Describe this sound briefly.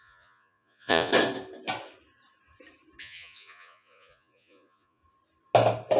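A hand stirring and slapping thin rice-and-coconut appam batter in a steel bowl: wet sloshes and splashes.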